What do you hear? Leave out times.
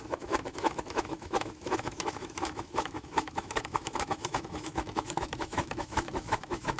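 A plastic Spirograph gear wheel driven around a toothed ring with a pen through it: its teeth meshing make a fast, steady clicking rattle, along with the pen tip scratching on paper.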